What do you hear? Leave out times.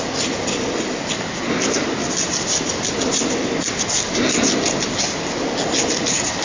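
Long fingernails scratching a dandruff-flaked scalp through the hair, in runs of quick scratching strokes with brief pauses between runs.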